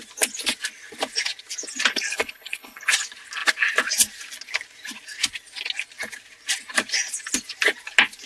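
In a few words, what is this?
hand work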